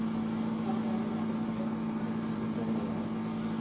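Oxygen infusion facial machine running, a steady low hum with an even hiss over it.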